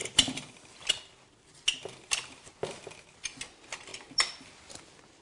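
Irregular light clicks and clinks of hardware as rope is handled and seated at the rope grab of an ActSafe ACC power ascender; the winch motor is not running.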